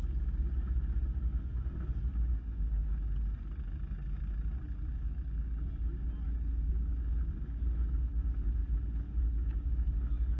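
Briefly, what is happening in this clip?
ATV engine running steadily as the machine rides along a grassy trail, recorded close up from a camera mounted on the quad, with a heavy low rumble.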